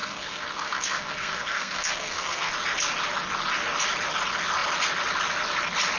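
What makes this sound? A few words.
background hiss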